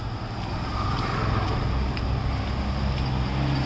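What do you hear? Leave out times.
Street traffic on a wet road.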